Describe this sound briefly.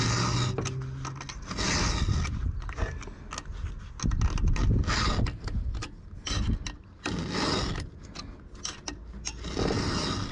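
A 5.5 mm round file rasping across the cutters of a .404 semi-chisel chainsaw chain through a clip-on file guide.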